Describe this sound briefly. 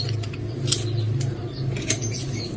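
Metal garlic press being squeezed over a stainless steel bowl, crushing garlic cloves, with irregular clicks from the press's hinged handles and the garlic. A steady low hum runs underneath.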